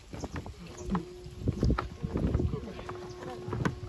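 Footsteps knocking on a wooden boardwalk, mixed with people talking, over a steady faint low drone.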